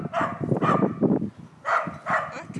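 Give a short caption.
Kennel dogs barking on and off.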